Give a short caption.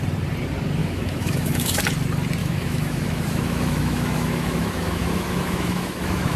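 Engine of a slowly moving vehicle heard from on board, running steadily with its pitch stepping up and down as it speeds and slows, over road and wind noise.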